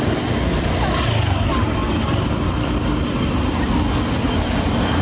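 Steady low rumble of vehicle engines, with a motor scooter riding past close by.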